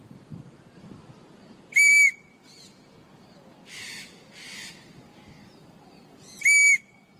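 Two short, loud, steady blasts on a whistle, one about one and a half seconds in and one near the end. Between them come two quieter short rasping noises.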